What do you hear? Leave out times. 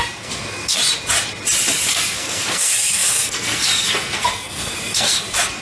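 Fully automatic PET stretch blow moulding machine running.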